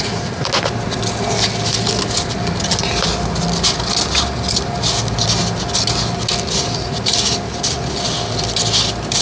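US $100 paper banknotes being counted out by hand, each bill flicked off the stack and dropped onto the table: a faint run of soft paper flicks, about one or two a second.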